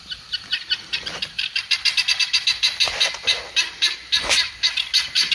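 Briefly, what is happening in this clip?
A bird calling.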